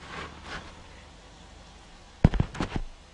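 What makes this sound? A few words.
knock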